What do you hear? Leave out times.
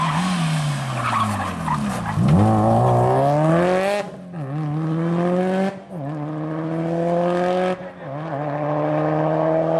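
Subaru Impreza GT rally car's flat-four engine revving hard through the gears. The pitch climbs and drops at each shift.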